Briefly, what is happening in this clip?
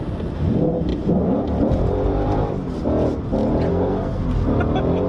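Engine and road noise inside the cabin of an S550 Ford Mustang being driven.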